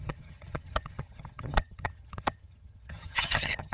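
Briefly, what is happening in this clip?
Constant scraping and crackling of a GoPro strapped to a walking dog's back, the camera mount rubbing and knocking against fur and harness with her steps, over a low rumble.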